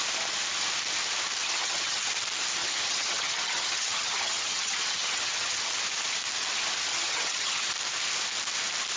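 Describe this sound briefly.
Steady rain falling, an even hiss with a few sharp ticks of single drops or drips.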